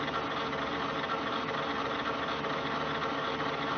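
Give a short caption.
1980 LeBlond Regal Servo Shift engine lathe running, its spindle drive and gearbox giving a steady hum with a held whine, while the carriage traverses under power feed.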